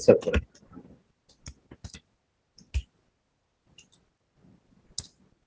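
A handful of faint, scattered keystrokes on a computer keyboard as text is typed, single clicks spaced irregularly over several seconds.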